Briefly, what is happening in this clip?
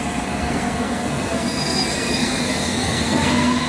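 London Underground S stock train pulling out of the station: the rumble of wheels on rail under a motor whine that rises in pitch as it picks up speed.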